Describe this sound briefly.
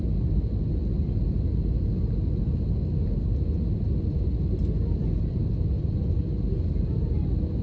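Cabin noise inside an Airbus A320-family jet airliner descending on approach: a steady low rumble of airflow and engines, with a faint high whine.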